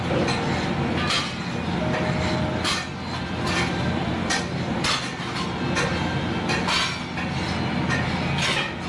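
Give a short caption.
Metal spatula clanking and scraping on a large flat griddle (tawa) as a big batch of pav bhaji is stirred and spread.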